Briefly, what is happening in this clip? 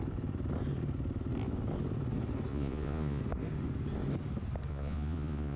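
Motocross dirt bike engines at a race start.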